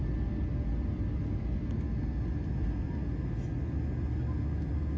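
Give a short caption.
Inside the cabin of a Boeing 737-800 on its takeoff roll: the CFM56 engines run at takeoff thrust, a loud, steady cabin noise over a deep rumble from the runway.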